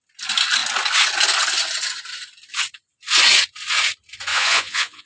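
Dry soil scraping and crunching as plastic toy excavator buckets are pushed by hand through a dirt pile: a longer scrape of about two seconds, then four short scoops, before the sound cuts off abruptly.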